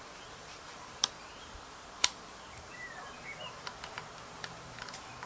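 Scattered small metallic clicks and taps from a motorcycle clutch cable being fitted into the handlebar clutch lever, with two sharper clicks about a second apart.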